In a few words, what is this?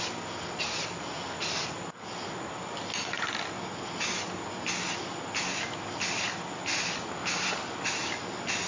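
airbrush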